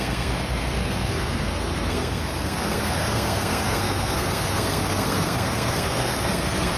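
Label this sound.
fountain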